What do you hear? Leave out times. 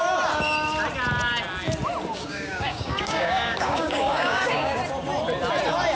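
Several voices of players calling out and chattering at once, some of them high shouts, with a few short knocks among them.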